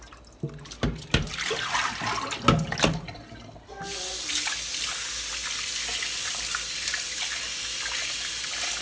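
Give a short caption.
Hands splashing and handling a raw chicken in a bowl of water in a stainless steel sink, in short irregular bursts.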